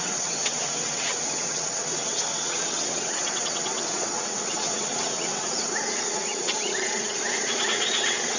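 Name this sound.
insects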